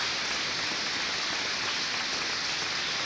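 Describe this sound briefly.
Loud, steady, even hiss that cuts in abruptly and stays unchanged.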